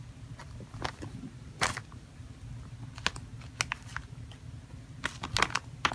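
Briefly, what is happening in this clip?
Cats scuffling on a mattress.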